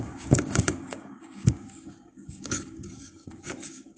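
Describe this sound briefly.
Phone-handling noise: a run of clicks, taps and scrapes as a phone is gripped and repositioned close to its microphone.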